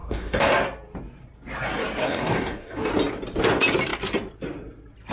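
Scrap metal being handled, clanking and scraping: a sharp clank about half a second in, then a longer scrape and a run of clatters, and another clatter near the end.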